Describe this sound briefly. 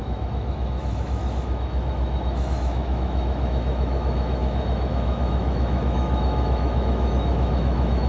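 NJ Transit diesel locomotive running: a steady low engine drone with a thin high whine above it, growing steadily louder as the locomotive gets closer.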